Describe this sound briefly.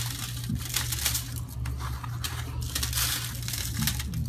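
Aluminium foil crinkling and rustling as gloved hands sprinkle dry rub from a plastic tub onto ribs laid on it.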